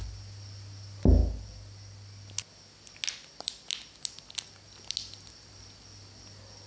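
Two soft thumps on the tabletop, the second louder, then a run of small crisp crackles from a plastic piping bag being squeezed to pipe churro dough.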